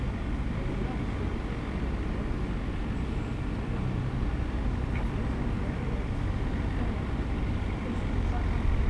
Poznan, Jerzyce district, express tram line - approaching downtown
trams slow down here and take several strong turns, constructions site clanks out of the window.
Poznań, Poland, 18 July 2012, 11:01